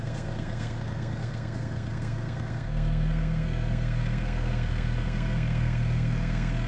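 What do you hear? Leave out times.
Farm tractor's diesel engine idling steadily just after being started.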